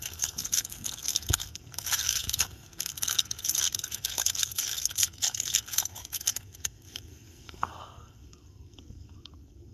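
Close crinkling and crunching, dense for about seven and a half seconds, then dying down to a few faint clicks.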